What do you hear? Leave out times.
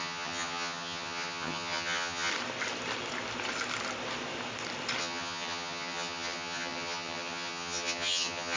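Kettle-cooked potato chips crunched between the teeth while being chewed close to the microphone.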